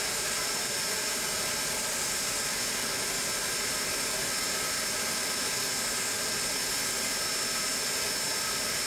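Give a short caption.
Pennsylvania Railroad B4-class 0-6-0 steam locomotive 643 standing at idle under steam: a steady hiss of steam with a constant high whine, no exhaust beats.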